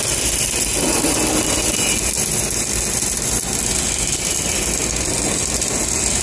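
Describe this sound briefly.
Flux-cored arc welding running steadily as a loud, dense noise, with the welder set at about 24 volts and 200 amps.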